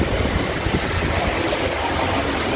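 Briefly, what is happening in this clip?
Steady low rumbling noise with handling bumps on a phone microphone as the camera is moved around.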